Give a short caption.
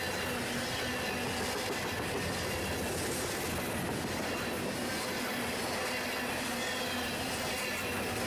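Steel wheels of a freight train's coal cars rolling past close by: a steady rumble with repeated clicks as the wheels cross rail joints, and a thin squeal from the wheels.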